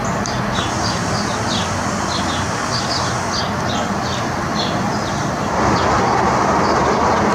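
Small birds chirping, many short high chirps a second, over a steady outdoor rush. About five and a half seconds in, a louder even rushing noise comes in and holds.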